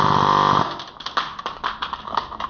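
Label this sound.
airsoft gun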